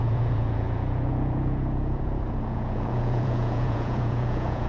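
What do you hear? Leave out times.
Engine of a handlebar-steered off-road vehicle running steadily as it rides a rough gravel track, its low hum shifting slightly in pitch now and then, under a continuous rushing noise of wind and travel.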